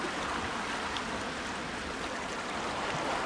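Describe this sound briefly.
Ocean waves washing in.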